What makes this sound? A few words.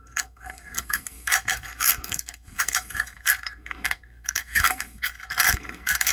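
electrical box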